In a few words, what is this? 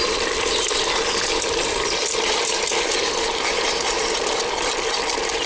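pouring water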